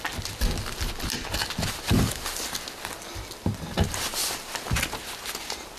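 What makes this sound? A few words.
hammer and chisel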